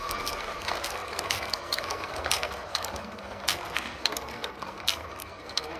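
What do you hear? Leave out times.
LEGO trains running on plastic LEGO track: a steady mechanical rattle of wheels and gearing.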